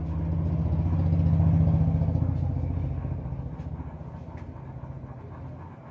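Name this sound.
vehicle engine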